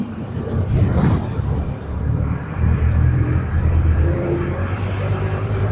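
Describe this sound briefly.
Inside a city bus on the move.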